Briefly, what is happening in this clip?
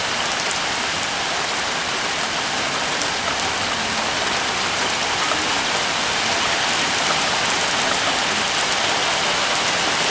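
Light rain falling: a faint steady hiss with scattered tiny drop ticks, slowly growing a little louder.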